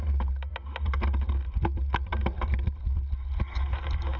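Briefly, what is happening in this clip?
Mountain bike rattling and clattering over a rough, rocky dirt trail, with heavy wind rumble on the stem-mounted camera's microphone.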